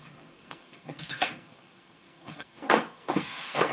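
A few brief knocks and clatters of tools and an aluminum angle bar being handled on a workbench, then a short rustle near the end.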